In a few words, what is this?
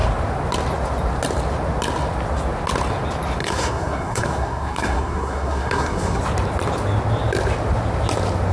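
pickleball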